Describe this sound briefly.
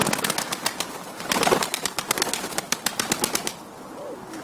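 Domestic pigeons: three bursts of rapid wing-flapping.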